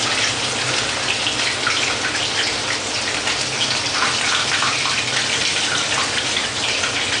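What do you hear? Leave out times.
Hot fat sizzling and crackling in a frying pan as spoonfuls of batter fry.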